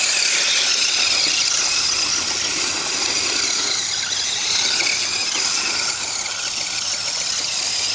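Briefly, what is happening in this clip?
Redcat Volcano EPX 1/10-scale RC monster truck's brushed electric motor and drivetrain whining at speed, high in pitch and rising and falling with the throttle, over the hiss of its tyres through dry leaves.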